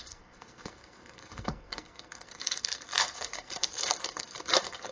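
A 2020 Bowman Mega Box baseball card pack's wrapper being torn open and crinkled by gloved hands: a run of crackly tearing and crinkling, loudest in the second half.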